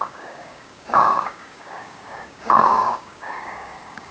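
A person's voice imitating a cat's snoring: two loud, breathy snores about a second and a half apart, with softer breaths between them.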